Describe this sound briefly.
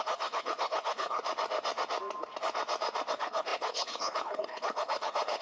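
Spirit box sweeping through radio stations.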